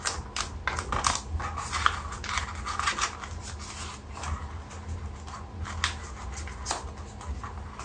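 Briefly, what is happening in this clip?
Black origami paper being folded and pressed into creases by hand.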